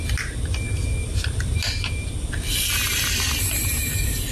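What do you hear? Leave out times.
Plastic toy cars and trucks clicking and knocking as they are picked up and handled.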